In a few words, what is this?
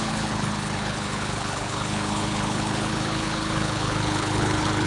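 lawn mower engine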